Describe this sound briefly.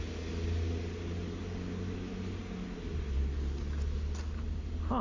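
A vehicle engine running with a steady low drone.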